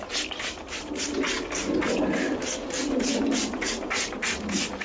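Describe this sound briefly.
Hand trigger spray bottle misting plants with water.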